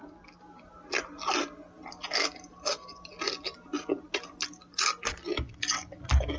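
A person chewing a crunchy mouthful of kidney beans, spinach, cheese, avocado and potato chips, with irregular crisp crunches about three times a second.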